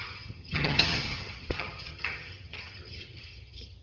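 A short rustling burst about a second in, followed by a few light knocks, from walking and handling in a bare unfinished room.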